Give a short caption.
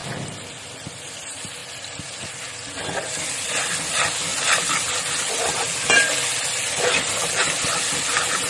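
Spiced tomato masala with green chillies sizzling as it fries in a metal pot, stirred with a metal ladle that clicks and scrapes against the pot now and then.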